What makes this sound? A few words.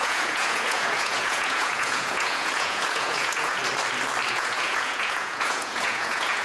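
applause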